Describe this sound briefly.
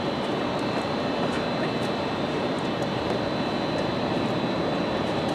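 Steady mechanical drone with a thin high whine held throughout, unchanging in level, with a few faint small ticks over it.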